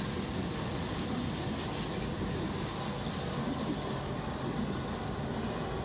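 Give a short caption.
Steady traffic noise heard from inside a moving vehicle in slow city traffic on a wet road: engine running and tyres on the wet street, with other cars around.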